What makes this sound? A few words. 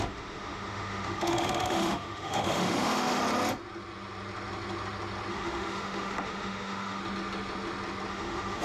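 drill press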